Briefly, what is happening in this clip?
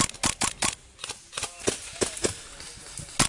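Airsoft guns firing: a dozen or so sharp single shots in an uneven series.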